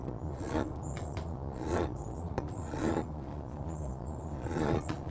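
Kitchen knife slicing soft fire-roasted Hatch green chilies into strips on a plastic cutting board: five rasping strokes about a second apart.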